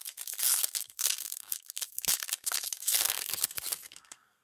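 Foil wrapper of a hockey card pack being torn open and crinkled by hand, a dense crackling that stops near the end.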